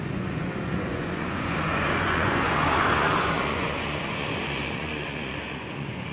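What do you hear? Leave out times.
Motor vehicle engines running and passing.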